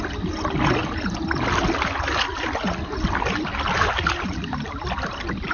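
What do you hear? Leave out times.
Wind buffeting the microphone over a river's running, gurgling water, with small scattered clicks.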